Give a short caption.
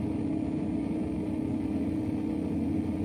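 Electric guitar sound run through a double set of effects pedals, transformed into a loud, steady, dense drone that holds without breaks or distinct notes.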